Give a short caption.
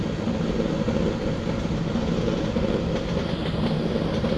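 Steady low mechanical hum, like a fan or small motor running, with a few light clicks.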